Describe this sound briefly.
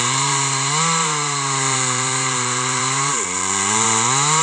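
Small two-stroke chainsaw at full throttle, cutting into the base of a large albasia trunk.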